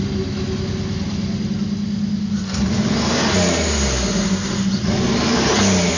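Turbocharged V6 of a first-generation Dodge Dakota idling, then revved twice from about two seconds in, its pitch rising and falling. It sounds angry: the ignition is firing evenly but in the wrong order for the engine, so most cylinders fire at the wrong time.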